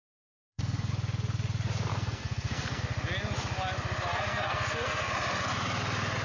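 Small motorbike engine of a motorbike tuk tuk, pulling its passenger trailer and running steadily under way with a fast, even pulse. It comes in suddenly about half a second in, after a moment of silence.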